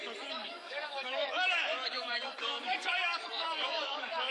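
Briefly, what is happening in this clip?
Several people talking over one another, close by: the casual chatter of a small group during a break in play.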